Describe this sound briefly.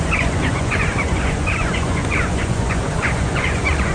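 Greater white-fronted geese calling.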